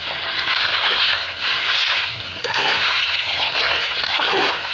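Water sloshing and trickling around a small fishing boat, with scattered light knocks.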